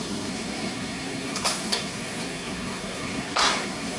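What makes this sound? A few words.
knife chopping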